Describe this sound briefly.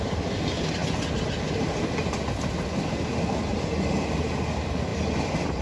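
An EMD WDP-4B diesel-electric locomotive.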